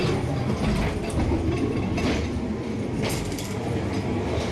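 Ghost train ride car rumbling along its track, with a sharp knock about every second.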